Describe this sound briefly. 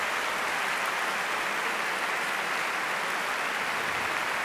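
Concert audience applauding after the final chord of a symphony performance.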